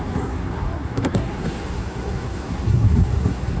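Electric rear-window sunblinds of a BMW 730d long-wheelbase motoring up, a faint steady motor hum. A low rumble and a single knock come near the end.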